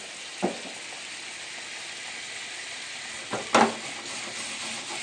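Peach brandy pan sauce sizzling and bubbling steadily in a skillet as it cooks down, with a short knock about half a second in and two sharper knocks against the pan near four seconds in.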